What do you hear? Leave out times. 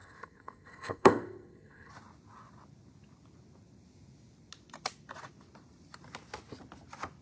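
Handheld corner rounder punch snapping through cardstock corners.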